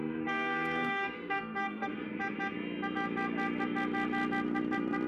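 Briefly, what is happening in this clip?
Car horns honking over street traffic.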